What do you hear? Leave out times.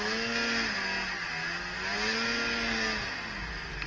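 Polaris Indy Trail 500 snowmobile's two-stroke engine, revving up and easing off again and again as it rides through snow.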